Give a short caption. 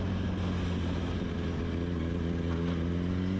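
Sport motorcycle engine running at a steady pitch under way.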